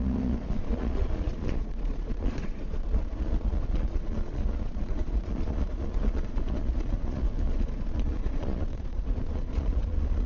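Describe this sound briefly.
Car engine and tyre noise from inside a moving car: a steady low rumble, with the engine note rising several times as the car pulls away and accelerates.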